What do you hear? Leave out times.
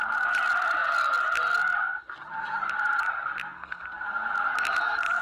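Ford Mustang drift car's tires squealing loudly in a sustained slide, heard from inside the cabin.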